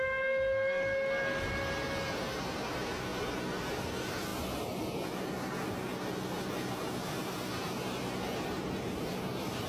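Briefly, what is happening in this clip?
A warning siren winds up.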